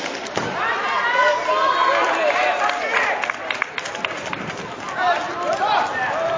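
A starting pistol fires, a sharp crack a moment in, with a second crack soon after. Then voices shout and cheer as the distance race gets under way.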